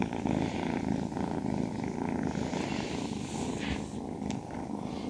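Ragdoll kitten purring steadily and faintly while being stroked.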